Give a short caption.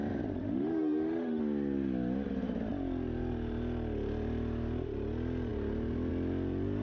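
KTM 300 two-stroke dirt bike engine ridden on singletrack trail, the revs rising and falling with the throttle.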